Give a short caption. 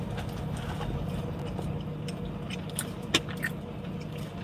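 Low steady hum in a car's cabin, with a few faint clicks and taps.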